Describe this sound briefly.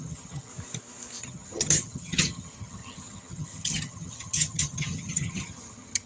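Plastic Tobot transforming-robot toy parts being handled and snapped together: scattered sharp clicks, some in quick clusters, over soft rubbing and handling noise.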